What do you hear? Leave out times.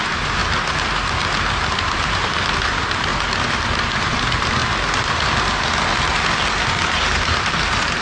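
HO-scale model trains running on plastic-roadbed sectional track.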